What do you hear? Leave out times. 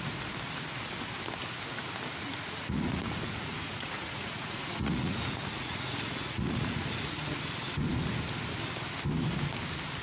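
Heavy rain falling steadily, a dense hiss of drops.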